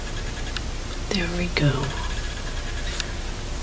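A woman's soft murmured vocal sounds: two short, wordless utterances that fall in pitch, about one and a half seconds in. Around them is faint room tone with a thin steady high tone.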